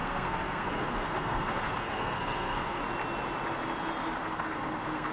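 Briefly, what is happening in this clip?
A car driving at a steady road speed: even tyre and wind noise with a faint steady high whine.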